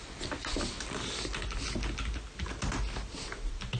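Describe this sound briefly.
Typing on a computer keyboard: irregular keystroke clicks.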